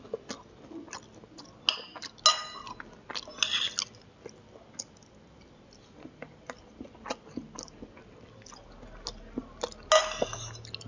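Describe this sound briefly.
Close-miked chewing of food, with scattered sharp clinks of a metal spoon on a ceramic plate and a few louder scraping bursts.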